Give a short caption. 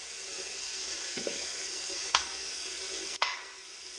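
Chef's knife cutting peeled potatoes into big chunks on a stone cutting board, the blade meeting the stone in about seven sharp clacks at uneven intervals, over a steady low hum and hiss.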